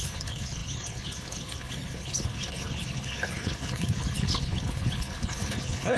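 Cattle pulling a plow through a field: faint, irregular knocks of hooves and gear over a low rumble, with small birds chirping high above. A short, sharper pitched sound stands out about five and a half seconds in.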